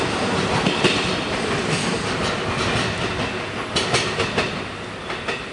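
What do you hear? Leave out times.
Electric train accelerating away from the station platform: its motor whine rises slowly in pitch as it gathers speed, and the wheels click over the rail joints. It grows loud.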